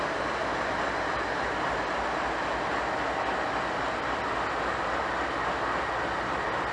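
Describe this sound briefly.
Freight train rolling past at close range.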